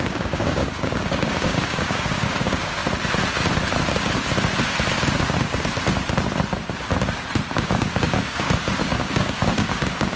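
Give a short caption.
Fireworks barrage: a dense, continuous rattle of firecracker bangs and crackling, so thick it runs together like heavy rain.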